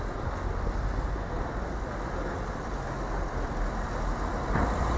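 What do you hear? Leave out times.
Road traffic noise.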